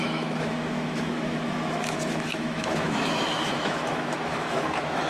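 Scattered clicks, taps and scraping from a gloved hand working behind a car's dashboard, with one sharp click about two and a half seconds in, over a steady low hum.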